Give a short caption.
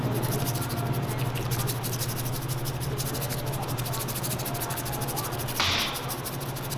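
Bamboo matcha whisk (chasen) whisked rapidly through matcha tea in a ceramic bowl: a fast, steady scratchy swishing as the tines brush the bowl and froth the tea. A steady low hum runs underneath.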